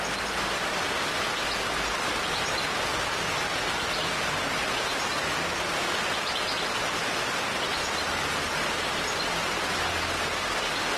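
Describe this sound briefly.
Steady summer rain falling on tree foliage: a dense, even hiss.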